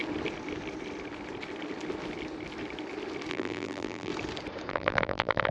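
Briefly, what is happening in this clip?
Bicycle being ridden: steady rumble of tyres and wind.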